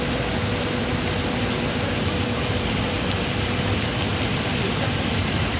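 Steady splashing hiss of fishing-pond aerators spraying water, with a faint steady hum that stops about five seconds in.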